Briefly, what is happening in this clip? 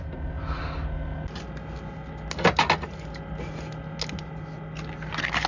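Hand-handled cans and plastic snack packs clicking, knocking and scraping against a mini fridge's plastic walls and wire shelf as it is loaded, over a steady low hum.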